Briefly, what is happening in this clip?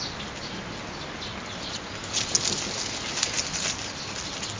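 Shiba Inu puppies and an adult dog scuffling and rustling over gravel and dry leaves, in short bursts, while a bird chirps over and over in short high notes.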